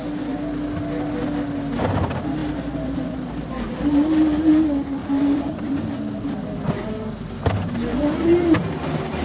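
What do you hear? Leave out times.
John Deere 325G compact track loader's diesel engine working, its pitch rising and falling with occasional clanks.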